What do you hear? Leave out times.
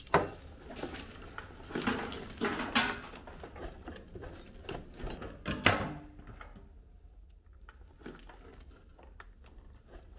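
Old vehicle wiring loom being handled and pulled free: rustling of wires in irregular bursts, with scattered clicks and small metal clinks from connectors and switches.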